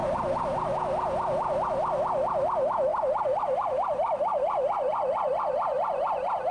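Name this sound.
siren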